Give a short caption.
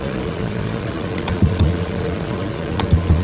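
Steady hum of the small electric motor in a Tornado LED spinning glitter gear knob, turning the propeller that stirs the liquid and flakes.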